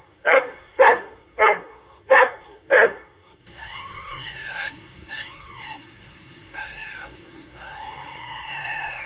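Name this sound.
dog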